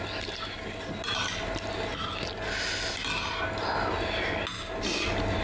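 Close-miked metal spoon and fork scraping and clinking against a ceramic plate while scooping up soupy instant noodles, with a few sharper clicks among the scraping.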